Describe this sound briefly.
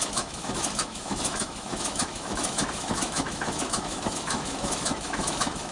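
1927 Atlas three-cylinder diesel tug boat engine running at a slow idle.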